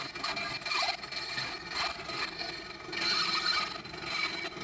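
Hacksaw cutting through an aluminium plate clamped in a bench vise, the blade rasping back and forth in steady strokes about one a second.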